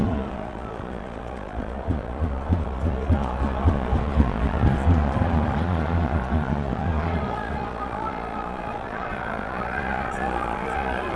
Millerntorstadion, guest fan block - FC St. Pauli - Werder Bremen
2. Fußball Bundesliga, FC St. Pauli against Werder Bremen, near the guest fan block